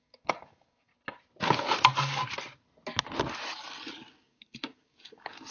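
Rustling handling noise in two stretches of about a second each, with scattered sharp clicks close to the microphone.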